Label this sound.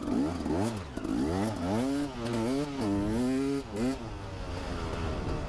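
motorcycle engine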